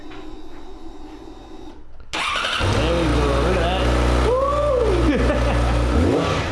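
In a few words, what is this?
motorcycle engine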